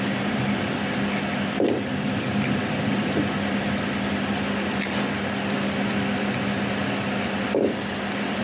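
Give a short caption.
Small clicks and clinks of a Phillips screwdriver and tiny screws being worked into an IAME KA100 reed cage, a handful spread out over a steady low hum.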